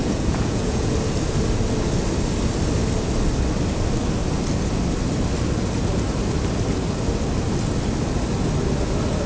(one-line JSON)
{"title": "Berlin: Vermessungspunkt Friedel- / Pflügerstraße - Klangvermessung Kreuzkölln ::: 31.01.2012 ::: 02:37", "date": "2012-01-31 02:37:00", "latitude": "52.49", "longitude": "13.43", "altitude": "40", "timezone": "Europe/Berlin"}